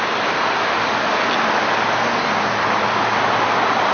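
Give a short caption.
Steady hum of city road traffic, cars passing on a wide multi-lane road, as a continuous even rush of noise.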